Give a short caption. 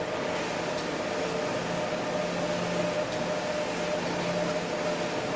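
Steady machine hum with a constant tone, typical of workshop equipment running.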